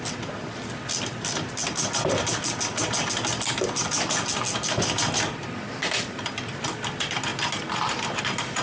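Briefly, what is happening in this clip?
Hand tools clicking and knocking against a front brake caliper and its fittings.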